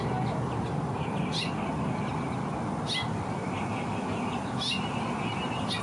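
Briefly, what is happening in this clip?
Songbirds calling.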